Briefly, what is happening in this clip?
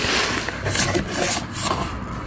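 Stiff card pages of a coin presentation folder being handled and turned: light rustling and sliding of card.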